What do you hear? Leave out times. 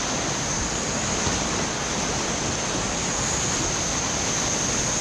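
Whitewater rapids rushing in a loud, steady roar around a kayak.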